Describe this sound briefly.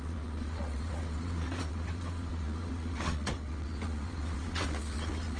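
Crane Carrier garbage truck's diesel engine running with a steady low drone while the Leach rear loader's hydraulic cart tippers lift and dump green wheeled carts, with knocks and clatter of the carts against the hopper.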